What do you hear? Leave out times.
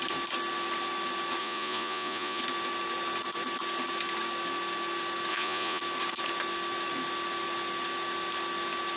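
Scattered light clicks and taps, irregular and brief, of hands handling cardstock and small cut white pieces on a craft mat.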